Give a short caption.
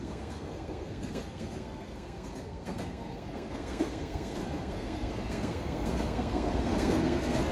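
Union Pacific freight train passing at close range.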